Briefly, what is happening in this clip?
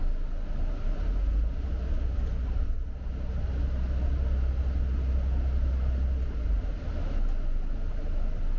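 A London bus on the move: a steady low rumble of engine and road.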